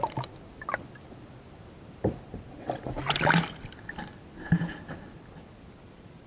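Water sloshing and splashing around a camera dipped under the surface beside a kayak, in scattered short knocks and splashes. The loudest is a big splash about three and a half seconds in as it breaks out of the water.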